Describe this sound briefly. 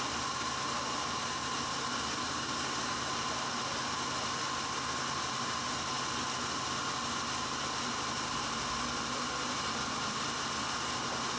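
A large log band sawmill running steadily, its band blade sawing a teak log, with a high steady whine over the machine noise.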